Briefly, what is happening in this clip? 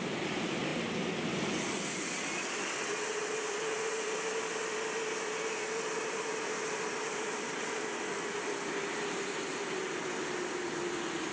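JAS-39C Gripen fighter's Volvo RM12 turbofan spinning up and running on the ground during startup: a loud steady rush of jet noise with a whine.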